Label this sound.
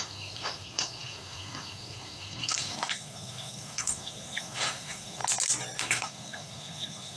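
snack wrapper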